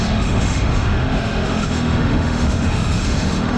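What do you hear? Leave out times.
Brush cutter fitted with a saw blade running hard while cutting thick brush.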